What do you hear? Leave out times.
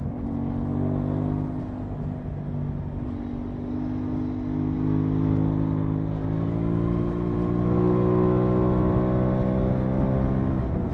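Aprilia Tuono 660's parallel-twin engine running under way, heard from on the bike. Its note rises under acceleration and drops sharply several times.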